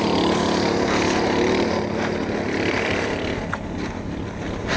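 Snowmobile engine running steadily, a continuous hum, with faint voices in the background.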